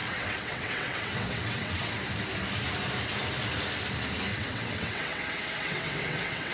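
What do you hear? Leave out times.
Steady hissing jet of water from a hose nozzle spraying the removed stainless-steel drum of a top-loading washing machine, with water splashing off the drum and tiled wall.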